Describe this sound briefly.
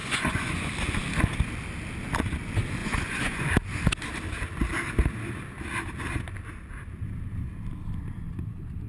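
Subaru Impreza's flat-four engine running and revving as the car drives, heard through heavy wind buffeting on a camera held outside the car on a pole.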